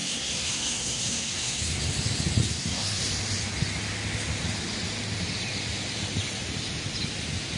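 Steady outdoor background noise: an even hiss with an uneven low rumble that swells about one and a half to two and a half seconds in and again near the end.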